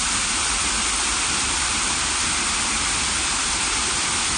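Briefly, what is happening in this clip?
Water from small waterfalls cascading over rock steps and splashing into a pond: a steady, unbroken rushing sound.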